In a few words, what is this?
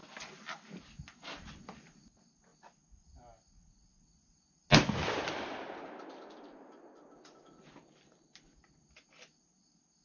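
shotgun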